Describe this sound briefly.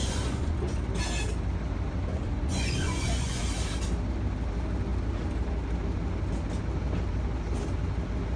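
Heritage diesel locomotive hauling a train, heard from aboard the coach: a steady low rumble of the engine and the wheels on the track with scattered clicks.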